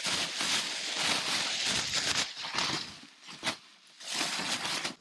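Thin plastic bag rustling and crinkling as a hunk of venison is pushed into it: a long spell of rustling, then a shorter one near the end.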